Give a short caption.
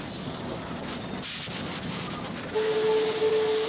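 Pressure washer in use on a car's wheel and arch: a steady hiss.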